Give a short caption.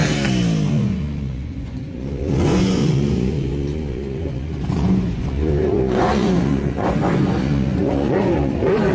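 Several sport motorcycle engines revving and accelerating as a group of bikes pulls away, their pitches rising and falling again and again and overlapping one another.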